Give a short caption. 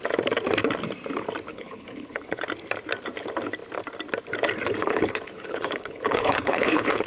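Underwater sound through a submerged camera: water rushing and bubbling around it in loud surges, with many small clicks throughout.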